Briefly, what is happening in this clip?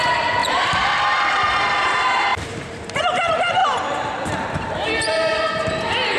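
Live basketball game sounds echoing in a large hall: the ball bouncing on the court amid players' voices calling out.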